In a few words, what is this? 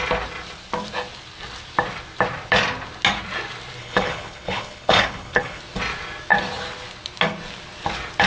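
spatula stirring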